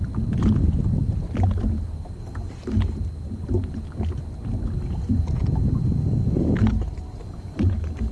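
Waves slapping and sloshing against a jet ski's hull while it drifts, a low rumbling with irregular knocks and splashes, easing off near the end.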